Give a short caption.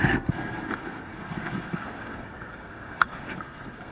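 Water lapping and wind around a small boat on open sea.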